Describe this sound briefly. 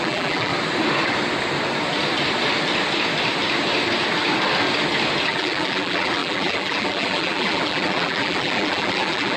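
Printing-factory machinery for cutting and rewinding sticker and label stock, running as a steady, dense whir and hiss.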